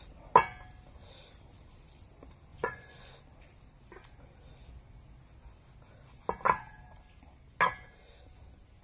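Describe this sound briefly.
Mouth sounds from eating raw beef.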